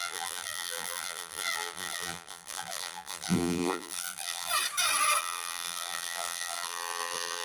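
Air squealing out through the pinched, stretched neck of an inflated latex balloon, its pitch wavering as the fingers work the neck, mixed with squeaks and rubbing of the rubber. The squeal grows louder and steadier in the last second or so.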